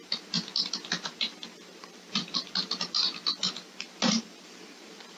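Computer keyboard typing, faint: two quick runs of keystrokes about a second apart as a first name and then a surname are entered into a search form. The last key press, near the end of the second run, is the loudest.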